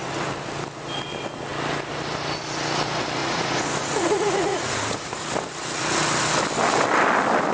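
Small motor scooter engine running steadily as it rides along a street, with traffic and tyre noise and wind rushing over the microphone, the wind growing louder over the last few seconds.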